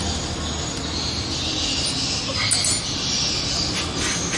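Light metallic clicks from small timing-chain parts of a Honda Blade engine being handled and fitted, the sharpest a little under three seconds in and a few fainter ones near the end, over a steady background hiss.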